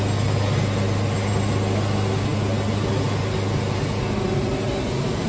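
Wood-Mizer LT70 band sawmill running steadily with a strong low hum as its head feeds the blade through a white oak log. The cut is going slowly because the band blade is dull.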